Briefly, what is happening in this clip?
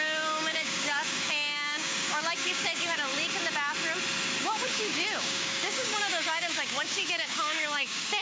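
Bissell Garage Pro wet/dry vacuum with a 12-amp motor running, its hose nozzle sucking up screws and sawdust from a wooden workbench.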